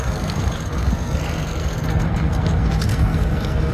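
Bicycle riding noise: a steady low rumble of tyres rolling on paved street, a little louder from about one and a half seconds in.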